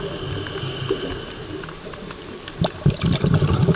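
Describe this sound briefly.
Scuba diver breathing through a regulator underwater.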